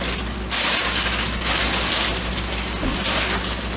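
Plastic bags crinkling and rustling as bagged groceries are handled and shifted, loudest for about a second and a half starting just under a second in, then softer, irregular crackling.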